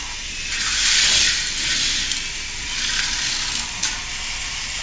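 K'nex roller coaster train rolling fast along its plastic track, a rushing rattle that swells about a second in and then runs on more evenly, with one sharp click near the end.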